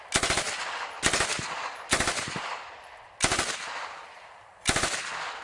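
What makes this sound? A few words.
submachine gun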